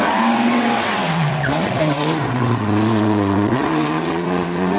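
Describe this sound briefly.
Rally car's engine revving hard, its pitch climbing and dropping again and again as the car drives out of a hairpin and accelerates away.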